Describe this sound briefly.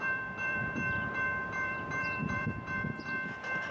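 Air horn of a Norfolk Southern GE ET44AC locomotive sounding one long multi-note chord as the train approaches, sounded for a grade crossing.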